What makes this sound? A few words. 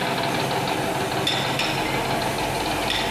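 hammer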